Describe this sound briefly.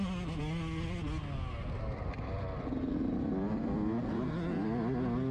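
Yamaha YZ125's two-stroke single-cylinder engine under way on a dirt track, its pitch rising and falling with the throttle.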